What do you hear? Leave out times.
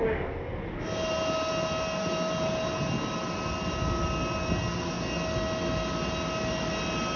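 Steady whine of a jet airliner standing on the apron: several high, even tones over a rushing noise.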